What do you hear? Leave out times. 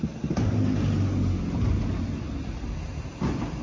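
Manual pallet jack rolling a loaded pallet over a steel diamond-plate dock plate into a box truck: a sharp metallic knock.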